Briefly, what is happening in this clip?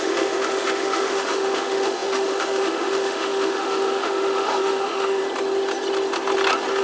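KiHa 122 diesel railcar running, heard from the cab and sped up to double speed: a steady hum with rapid clicking from the wheels on the rails.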